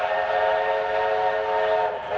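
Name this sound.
steam whistle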